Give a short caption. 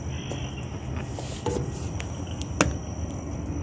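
Outdoor ambience at a wooded riverside: a steady high insect drone over a low rumble on the microphone.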